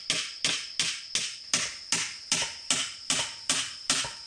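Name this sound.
wood chopping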